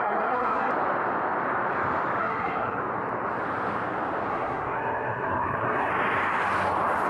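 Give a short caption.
Boeing 777-200ER's twin GE90 jet engines at take-off thrust as the airliner lifts off and climbs out.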